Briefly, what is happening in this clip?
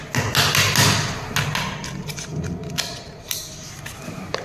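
Kinder Joy plastic egg being handled and its peel-off film lid torn back, crackling and crinkling in about five bursts of rapid clicks with quiet gaps between.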